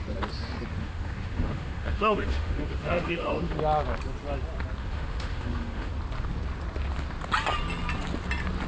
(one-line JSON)
{"title": "cologne, scheibenstreet, horse race track, parking area, flee market", "date": "2009-08-19 13:36:00", "description": "flee market in the early afternoon - talks and sounds while packing\nsoundmap nrw: social ambiences/ listen to the people in & outdoor topographic field recordings", "latitude": "50.98", "longitude": "6.95", "altitude": "45", "timezone": "Europe/Berlin"}